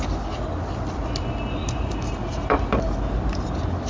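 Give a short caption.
Paper packaging rustling and crinkling as a cardboard box is opened and its contents unwrapped by hand, with light clicks and taps.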